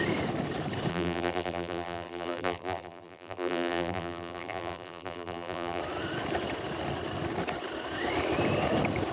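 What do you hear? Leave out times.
Radio-controlled car driving over dirt and gravel, heard from a camera mounted on the car.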